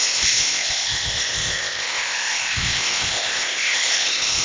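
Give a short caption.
IIT Delhi-built electric sheep-shearing handpiece running steadily, its comb and cutter clipping through a sheep's fleece with a buzzing hum.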